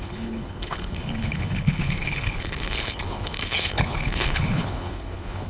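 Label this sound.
fishing reel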